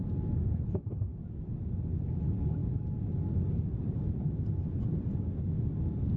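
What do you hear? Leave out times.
Boeing 787-9 cabin noise heard from a window seat while airborne: a steady low rumble of engines and airflow with a faint steady whine.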